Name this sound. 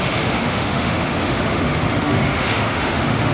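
wind and rain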